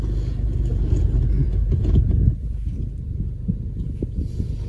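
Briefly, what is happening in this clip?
Off-road 4x4's engine and drivetrain rumbling, heard inside the cabin while driving over sand dunes. The engine note wavers up and down.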